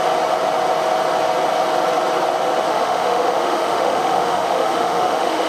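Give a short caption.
KitchenAid 2-speed hand blender running at speed 2, whipping cold heavy cream in its plastic beaker.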